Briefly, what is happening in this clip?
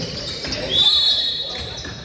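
Basketball bouncing on a hardwood gym floor during a game, with players and spectators calling out, echoing in a large gymnasium.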